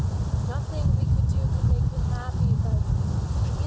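Wind buffeting the microphone: a loud, gusty low rumble, with faint voices talking underneath.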